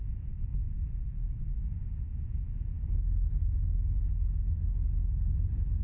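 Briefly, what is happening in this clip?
Steady low rumble of a long-distance coach bus at highway speed, heard from a passenger seat inside: engine and tyre noise.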